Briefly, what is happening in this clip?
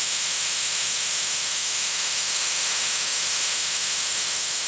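Rotovac Bonzer carpet-extraction wand vacuuming water out of wet carpet: a steady, loud rush of suction air with a constant high whistle.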